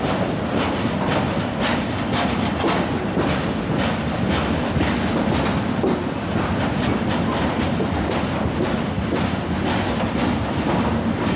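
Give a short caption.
A freight train of covered hopper wagons rolling past slowly. The wheels give a steady rumble, with irregular sharp clicks and knocks as they cross the rail joints.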